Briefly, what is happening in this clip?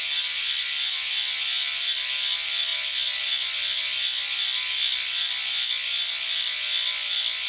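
DT Swiss 370 three-pawl freehub clicking in a fast, steady buzz as the rear wheel spins freely on a stand. The pitch of the buzz falls slowly as the wheel coasts down.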